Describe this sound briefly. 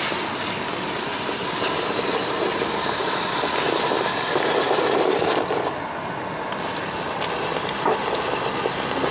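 RC rock crawler's motor and drivetrain running as it climbs a steep rock face, its tyres scrabbling on the rock.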